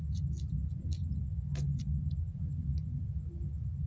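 Steady low background rumble with scattered faint ticks and clicks.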